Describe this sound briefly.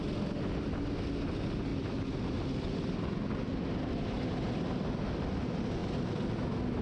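Racing kart's Honda four-stroke engine running hard throughout, its pitch dropping and climbing again several times as the kart slows and accelerates.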